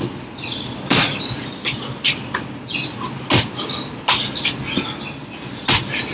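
Burpees on a brick patio: hands slapping down and sneakers landing on the bricks in sharp thuds. The loudest come about every two and a half seconds, with lighter ones in between.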